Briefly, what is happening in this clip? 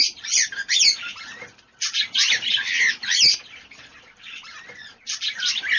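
Cockatiels chattering and squawking, many rapid overlapping calls with hardly a pause, the call used to stimulate cockatiels to breed.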